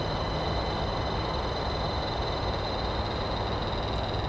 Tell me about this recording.
In the woods, Sound of insects, Wind, Zoom H2n MS +XY